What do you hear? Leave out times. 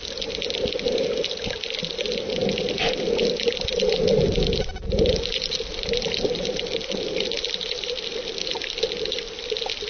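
Underwater sound from a camera below the surface: a steady wash of water with dense fine crackling and popping.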